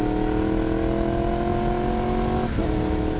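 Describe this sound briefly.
Yamaha YZF-R1's crossplane inline-four through a Leo Vince exhaust, ridden on the road.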